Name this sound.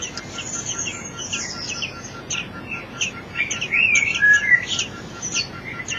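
bird chicks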